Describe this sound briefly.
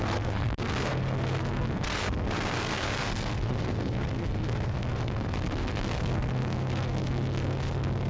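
Harley-Davidson V-twin engine running steadily at road speed, heard from the bike itself under heavy wind noise on the microphone.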